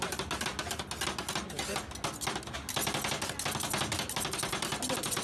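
Metal spatulas rapidly chopping and scraping ice cream mix on a frozen steel plate, a fast, continuous clatter of metal striking metal, as the mix freezes while Thai rolled ice cream is made.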